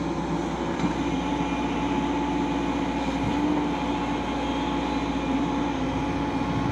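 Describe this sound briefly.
Diesel engine of a Hyundai 140 hydraulic excavator running steadily under working load while it digs and swings soil into a tipper truck.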